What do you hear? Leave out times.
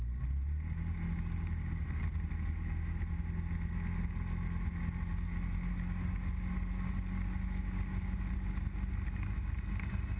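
ATV engine running under way on a gravel trail.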